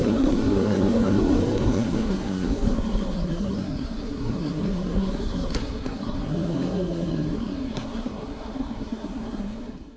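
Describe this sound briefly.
Husqvarna 125 cc four-stroke supermoto engine being ridden, revving up and dropping back through the gears, with wind rushing over the helmet microphone.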